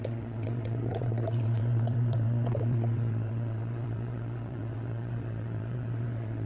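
Steady low hum of an elevator car in motion, with the rustle and scattered clicks of a hand-held phone being handled.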